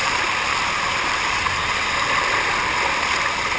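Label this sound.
kayak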